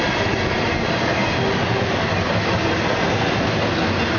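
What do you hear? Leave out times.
Double-stack intermodal train's well cars rolling past at speed: a steady, loud rumble and clatter of steel wheels on the rails.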